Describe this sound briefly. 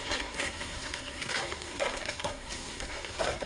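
Wire shopping cart loaded with mangoes rattling as it is pushed over rough, cracked concrete: a run of irregular knocks and clicks.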